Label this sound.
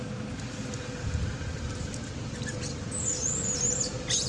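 monkey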